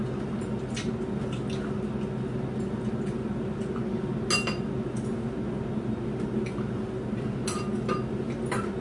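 Air conditioner running on high with a steady low hum, under scattered light clicks and taps of chopsticks and a ladle against a pot and bowls.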